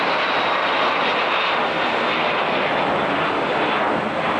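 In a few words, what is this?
jet airliner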